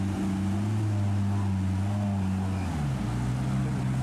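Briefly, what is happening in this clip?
Off-road vehicle engine running steadily under load.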